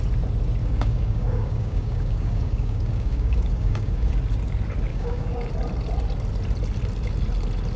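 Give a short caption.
Steady trickle of running water, over a low rumble.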